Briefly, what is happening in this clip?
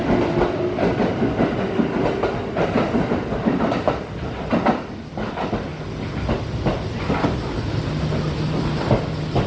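Kintetsu electric trains moving along the platform at low speed: wheels clattering over rail joints and points with a steady motor hum.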